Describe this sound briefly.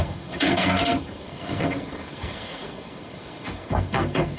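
Cookware and utensils being handled in a small wooden boat galley.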